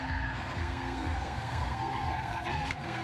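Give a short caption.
Drift cars' engines revving hard, the pitch climbing and dropping again and again as the throttle is worked, over a constant screech of tyres sliding sideways.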